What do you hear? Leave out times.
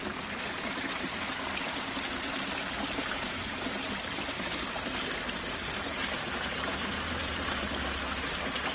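Water spilling steadily over a low concrete weir into a concrete basin.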